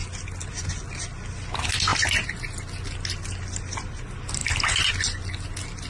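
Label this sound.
water splashing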